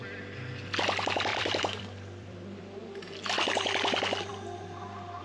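Whopper Plopper topwater lure pulled across the water twice, each pull about a second of rapid, even plopping clicks from its spinning tail.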